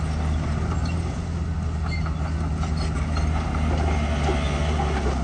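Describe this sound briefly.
Heavy diesel engines of a crawler bulldozer and dump trucks running loud and steady, the engine note dipping and recovering briefly a few times as the load changes.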